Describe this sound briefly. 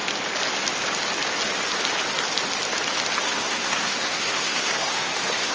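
Steady rain falling on forest leaves: an even hiss, with individual drops ticking sharply here and there.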